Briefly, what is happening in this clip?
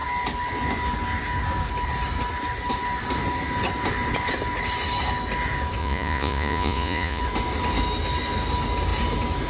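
Sri Lanka Railways diesel multiple unit passing close by, its wheels clattering and squealing on the rails.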